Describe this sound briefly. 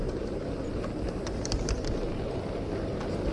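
Ride-on miniature live-steam train rolling along its track.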